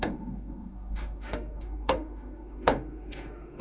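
Light, irregular clicks and taps from a pen at a writing board, about seven in four seconds, over a low steady hum.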